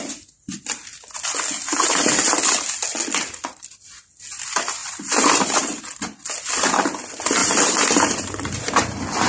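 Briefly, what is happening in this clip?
Dry sand-cement mix being squeezed and crumbled by hand.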